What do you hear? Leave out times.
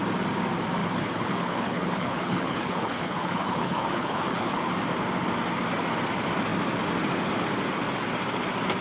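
Heavy army truck engine running steadily as the truck drives out of the surf, over a constant rush of waves and wind.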